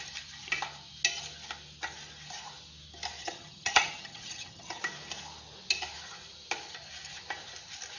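Metal spoon stirring thin beaten-egg batter in a stainless steel bowl: a soft liquid swishing with irregular light clinks of the spoon against the bowl.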